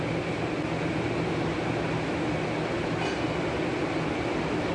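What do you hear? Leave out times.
Stone-processing machine running steadily as a stone slab is carried through it on a wet conveyor belt and rollers: a continuous mechanical drone with a thin high whine.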